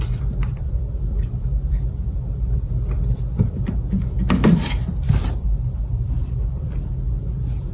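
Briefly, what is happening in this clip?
Cat batting and nosing a fabric toy mouse across a hardwood floor: scattered light knocks and scuffs.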